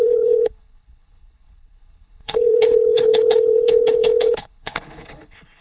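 Telephone dial tone that stops about half a second in, returns about two seconds later with a quick run of clicks over it as a number is dialled, then gives way to the faint hiss of a connected phone line.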